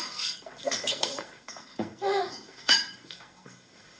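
Bowls clinking and clattering on high-chair trays as the babies handle them during a meal. There are several sharp knocks about a second apart, each with a brief ring, and a short pitched sound a little after two seconds.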